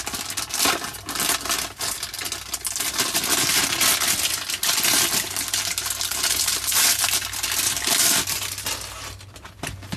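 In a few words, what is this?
plastic bag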